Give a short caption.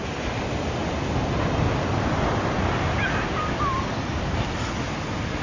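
Ocean surf breaking on a sandy beach: a steady wash of waves that swells and eases in slow surges.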